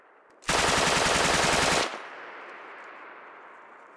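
A machine gun fires one long burst of rapid, evenly spaced shots for about a second and a half, very loud at close range, starting under a second in and stopping abruptly. Its echo then fades slowly across the open valley.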